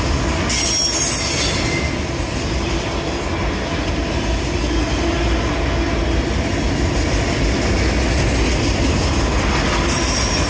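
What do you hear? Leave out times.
Autorack freight cars rolling past close by, their steel wheels on the rails making a steady heavy rumble. Several brief high-pitched wheel squeals ring out over it.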